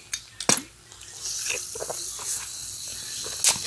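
A person drinking from a glass: two small clicks, then a faint hiss, then a sharper click near the end.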